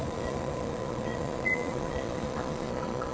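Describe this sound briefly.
Operating-room equipment.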